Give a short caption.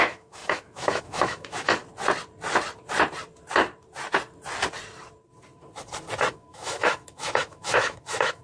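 Kitchen knife slicing a peeled brinjal (eggplant) into thin rounds on a wooden cutting board.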